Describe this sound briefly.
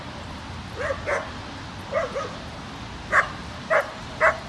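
Dog barking in quick volleys of short, pitched barks, two to five at a time, with short pauses between volleys.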